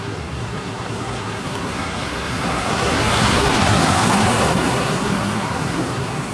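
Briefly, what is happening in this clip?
City street traffic: a steady hum of passing cars.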